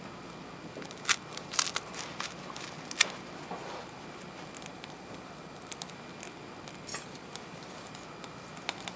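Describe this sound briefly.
Small split kindling crackling and popping as it catches inside a stainless-steel secondary-combustion (wood-gas) camp stove.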